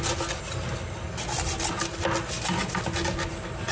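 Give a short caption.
Chef's knife slicing through crispy breaded fried chicken on a chopping board: irregular crunches and scrapes, with the blade and metal tongs clicking and tapping against the board.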